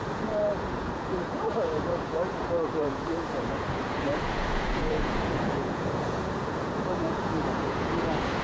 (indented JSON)
{
  "title": "Funchal, hotel district, pier - crevice in the pier floor",
  "date": "2015-05-09 12:39:00",
  "description": "recording of the insides of a hollow, concrete pier. microphones very close to a small opening in deteriorated concrete. the pulsing swish sound is made by air being pushed by the big waves through the small crack. muffled conversations.",
  "latitude": "32.64",
  "longitude": "-16.94",
  "altitude": "7",
  "timezone": "Atlantic/Madeira"
}